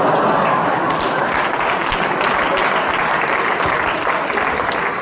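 Theatre audience applauding, a dense patter of many hands clapping that thins out and fades near the end.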